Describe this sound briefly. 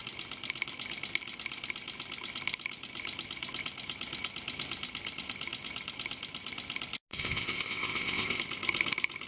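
Mamod Centurion toy steam traction engine running on live steam: a steady hiss for the first part.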